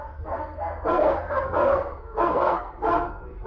Im Albert Schweitzer Tierheim in der Hunde Abteilung. Die Klänge von Hundegebell als ein Tier vom "Gassi"- Gehen zurück kehrt.
Inside the Albert Schweitzer home for animals in the dog department. The sound of dogs barking as a dog returns from a stroll.
Projekt - Stadtklang//: Hörorte - topographic field recordings and social ambiences
Essen, Germany, 19 April 2014